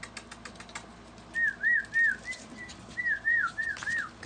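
A person whistling a series of about nine short, rising-and-falling notes to call a chihuahua puppy over. The whistles are preceded by a quick run of clicking sounds.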